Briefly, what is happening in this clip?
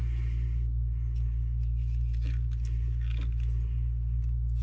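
A steady low hum runs throughout.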